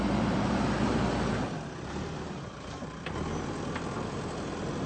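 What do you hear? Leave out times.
JCB 3DX Super backhoe loader's diesel engine running as the machine works. It revs up and down in stretches.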